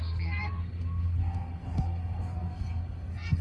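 Distant shouts and chatter of players and spectators at a soccer game, faint and scattered, over a steady low rumble. Two brief dull thuds come in the second half.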